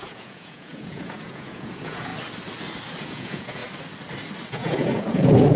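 Wind buffeting the microphone of a roof-mounted camera on a moving car, over a steady hiss of wind and road noise. A heavier low rumble of buffeting swells about four and a half seconds in and is the loudest part.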